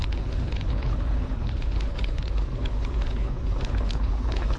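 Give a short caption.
Wind buffeting the action camera's microphone as a mountain bike descends a rough dirt track at speed, with a steady heavy rumble and the tyres and bike crackling and rattling over the bumps.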